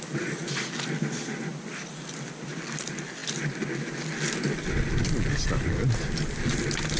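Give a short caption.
Climbing gear being unclipped and handled.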